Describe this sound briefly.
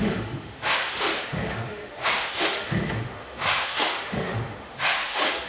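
Sheet-fed industrial press running.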